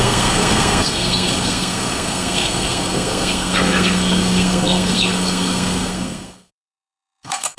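Outdoor ambience with faint scattered bird chirps over a steady low hum. About six and a half seconds in it cuts to silence, followed by a few short clicks near the end.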